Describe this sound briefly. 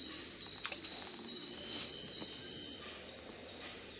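Steady, high-pitched chorus of rainforest insects drone without a break at two close pitches. A few faint, brief splashes or knocks sound underneath.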